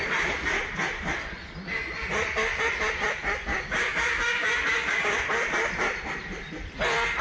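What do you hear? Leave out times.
Rapid duck quacking and chatter in long runs.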